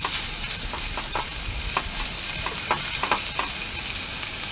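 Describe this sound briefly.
Mackerel fillets searing in a hot frying pan, a steady sizzle.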